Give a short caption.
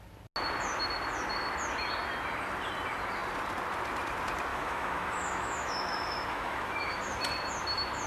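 Small garden songbird singing in runs of quick, high, down-slurred notes, repeated in phrases, over a steady outdoor hiss.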